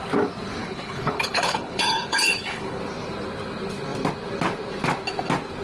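Serving clatter: a steel ladle and ceramic bowls knocking and clinking around a large metal cooking pot. A ringing clink comes about one and a half seconds in, then a run of four sharp taps in the second half.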